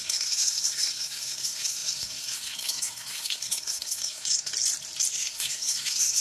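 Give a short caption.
Kurkure corn-curl extruder running: a steady hiss with constant fine crackling and ticking over a low machine hum.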